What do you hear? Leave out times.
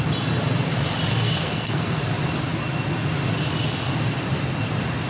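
Steady outdoor background noise.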